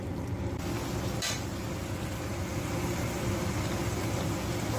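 Mixed vegetable curry sizzling steadily in a metal kadhai as its water is cooked off, with a single knock of a metal spatula on the pan about one and a half seconds in.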